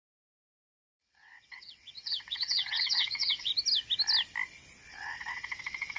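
Frogs calling in a chorus, rapid pulsing trills mixed with quick falling chirps repeated several times a second, over a steady high hiss. It starts about one and a half seconds in after silence.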